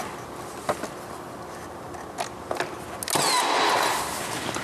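Milwaukee M18 Fuel cordless finish nailer firing a finish nail into a small wooden support block: one loud shot about three seconds in, with a short mechanical whir falling in pitch. A few faint handling clicks come before it.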